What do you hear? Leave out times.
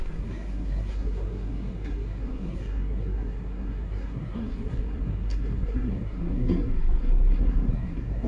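81-760A/761A "Oka" metro train running, heard inside the passenger car.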